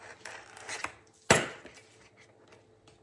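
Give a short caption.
A cardboard box being handled and opened: scattered rubbing and scraping of cardboard.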